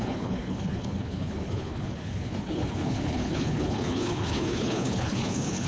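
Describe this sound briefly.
Freight container and tank wagons rolling past at close range: a steady rumble and clatter of steel wheels on the rails.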